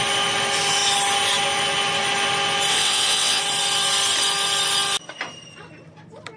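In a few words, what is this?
wood pieces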